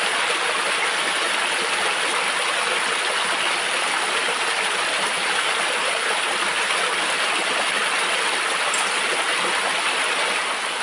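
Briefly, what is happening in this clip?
Shallow stream running over rock, a steady rush of water, with a few light clinks as cups and plates are washed in it.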